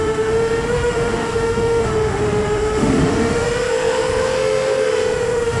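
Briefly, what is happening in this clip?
Brushless motors and 5-inch props of a 250-size racing quadcopter (Cobra 2204 2300Kv motors on 4S) whining, as heard from its onboard camera. The pitch wavers up and down with throttle.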